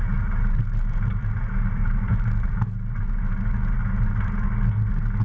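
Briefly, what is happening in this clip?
Luscombe light aircraft's piston engine and propeller running steadily at low power as the plane taxis along the runway. The sound stays even, with no climb in revs.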